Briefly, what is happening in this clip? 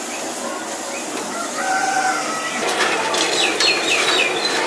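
Chickens calling.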